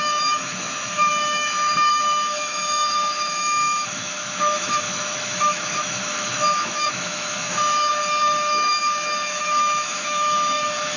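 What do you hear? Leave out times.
CNC router spindle carving a relief pattern into a wooden panel: a steady high-pitched whine over the hiss of the cutter chipping away wood, the loudness wavering as the bit moves through the cut.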